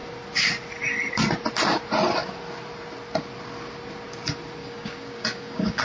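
Cardboard shipping box being handled: the cardboard and its packing tape crackle and knock under the hands. There are three sharp cracks about one and a half to two seconds in, then scattered light ticks.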